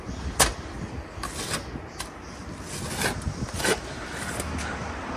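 Wet clay being scooped from a plastic bucket and pressed and smeared by hand along the lid seam of a brick tandoor to seal it, with a few short, sharp scrapes and taps scattered through.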